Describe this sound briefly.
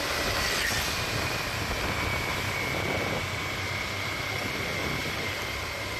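Riding a motor scooter through town traffic: steady engine and road rumble with rushing air.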